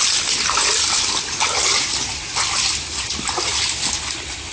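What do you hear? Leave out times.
Footsteps wading through a shallow muddy stream: irregular splashes and sloshes, with leafy plants brushed aside.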